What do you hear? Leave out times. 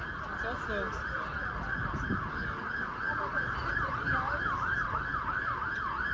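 Emergency vehicle siren on a fast yelp.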